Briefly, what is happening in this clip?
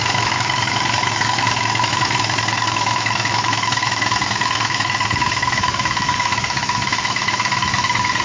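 7¼-inch gauge miniature train running on garden track.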